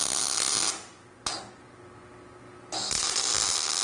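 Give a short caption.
MIG welder tack-welding steel braces.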